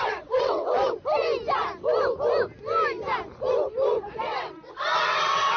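A huddle of 10-and-under youth football players chanting together in rhythm, about two shouted syllables a second. About four and a half seconds in, the chant ends in one long, loud group yell.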